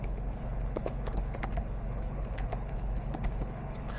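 Keys being typed on a computer keyboard: a quick, irregular run of clicks, with one sharper click about a second in, over a steady low hum.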